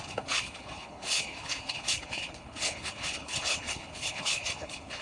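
Trampoline springs and mat sounding with each bounce of a child jumping, a short sharp stroke about every three quarters of a second.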